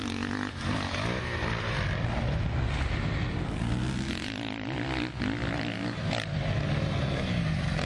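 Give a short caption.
Motocross bike engines revving hard, their pitch rising and falling again and again as the throttle is opened and closed.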